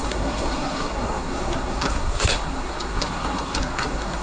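Scattered light clicks and taps from hands handling a printed circuit board and a soldering iron during soldering, with one sharper click about two and a half seconds in. A low steady hum runs underneath.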